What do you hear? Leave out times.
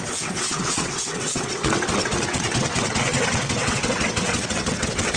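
1897 De Dion-Bouton motor tricycle's 225 cc single-cylinder engine starting as the trike is pedalled off.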